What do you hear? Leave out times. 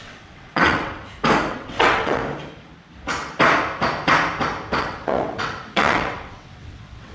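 Hammer blows on wood, coming irregularly in short runs of a few strikes, each one sharp with a brief ring.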